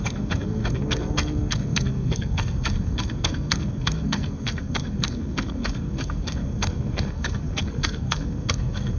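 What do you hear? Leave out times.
Coyote chewing and crunching food from a plastic tray right at the microphone.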